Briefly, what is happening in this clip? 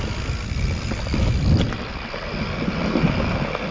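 Mountain bike rolling down a dirt forest singletrack: tyre rumble on the trail with wind buffeting the camera microphone, and many short rattles and clicks from the bike over bumps and roots.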